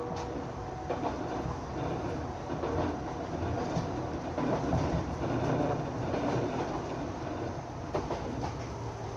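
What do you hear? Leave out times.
JR 205 series electric train running: wheels clicking over rail joints with a steady rumble.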